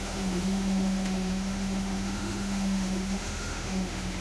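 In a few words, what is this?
machine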